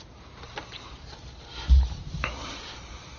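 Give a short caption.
Stiff bristles of a Hoover WindTunnel High Capacity vacuum's spiral brush roll rubbing and scratching under a hand working over and turning the roll, in small irregular scrapes and ticks.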